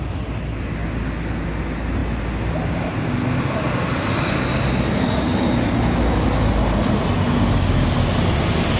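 A car's engine and tyres on the street, growing gradually louder as it approaches, over a steady low traffic rumble.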